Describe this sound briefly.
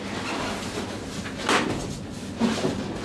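A large cardboard box and foam packing being handled and shifted: rubbing, scraping and rustling.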